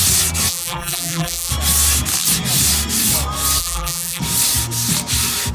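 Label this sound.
sanding block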